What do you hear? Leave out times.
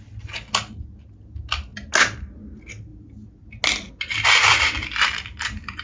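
Loose glitter and small plastic sequins poured and shaken out of small plastic tubs into a glass dish.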